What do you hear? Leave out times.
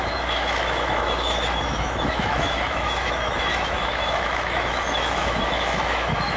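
Crawler tractor's diesel engine working hard while pulling a multi-furrow plough, a steady mechanical drone with some uneven low pulsing.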